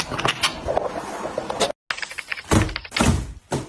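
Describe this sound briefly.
Close-up handling sounds of packing a hard-shell suitcase, with shoes, bottles and small cases set down and shuffled inside it in a dense run of small knocks, clatters and rustles.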